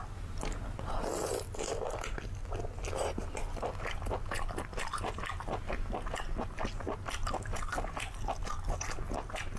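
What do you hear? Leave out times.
Close-miked chewing and biting of sea snail (conch) meat.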